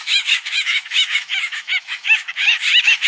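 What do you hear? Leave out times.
A group of acorn woodpeckers calling together with their rapid, repeated waka-waka call, a dense chatter of many quick overlapping notes. It is the call a social group gives as its birds gather and display together. It builds.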